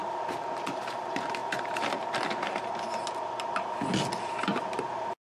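Plastic clicks and knocks from a spray bottle and its unscrewed trigger head being handled, over a steady thin hum. The sound cuts off suddenly about five seconds in.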